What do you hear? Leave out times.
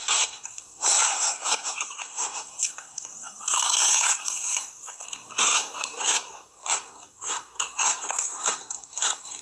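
Close-miked eating of a pepperoni pizza baked in a bowl-shaped crust: crisp crust crunching under repeated bites, with wet chewing between them.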